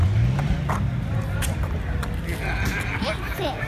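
A car engine revving up briefly at the start, a low note rising over about a second, with people's voices in the background.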